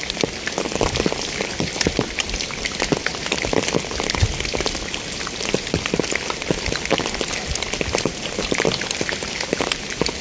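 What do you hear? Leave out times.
Rain falling: a steady hiss with many separate drops striking in quick, irregular succession.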